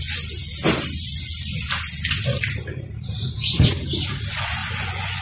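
Water poured in a thin stream from a stainless steel kettle onto dry couscous grains, a steady hissing trickle that stops about two seconds in. A single knock a second later, then the soft rustle of fingers rubbing the dampened couscous in the glazed dish.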